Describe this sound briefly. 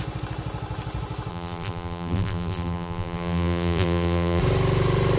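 Motorcycle engine idling with steady low pulses.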